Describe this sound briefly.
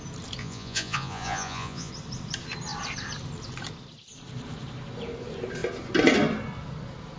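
Small birds chirping and trilling in the background over a steady low hum, with occasional knocks from the pasta being stirred in the pot.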